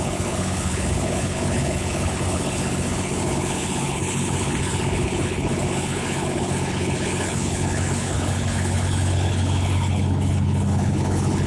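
A loud motor running steadily with a low, even hum that sounds like a lawnmower motor, swelling a little past the middle.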